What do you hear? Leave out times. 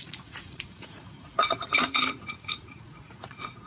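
Water pouring and dripping from a pan onto a car's dented rear bumper, with small splashes and drips throughout.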